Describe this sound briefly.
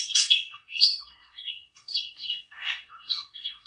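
Budgerigar chattering.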